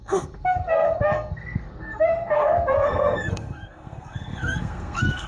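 Newborn pocket beagle puppies squealing and whimpering: a string of short, high-pitched cries that rise and fall in pitch.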